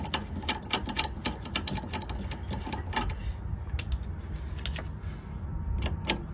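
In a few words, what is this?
service valve cap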